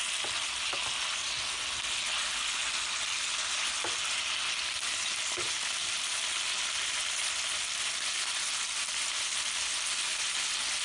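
Chicken breast steak and onions sizzling steadily in a frying pan, with a few light clicks of a utensil against the pan.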